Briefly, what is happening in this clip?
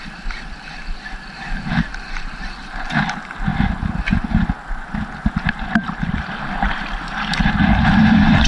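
Wind buffeting an action camera's microphone over seawater sloshing around a wading angler.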